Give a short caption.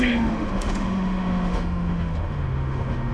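Honda S2000's two-litre four-cylinder engine, heard from inside the cabin.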